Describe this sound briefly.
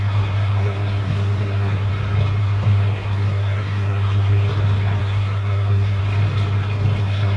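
Aquarium pump or filter running: a steady low hum with water bubbling and trickling over it.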